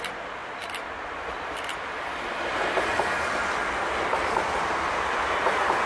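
Electric multiple-unit commuter train passing close by: a steady rush of wheels on rail that grows louder about two and a half seconds in as the cars go by, with sharp wheel clicks over the rail joints.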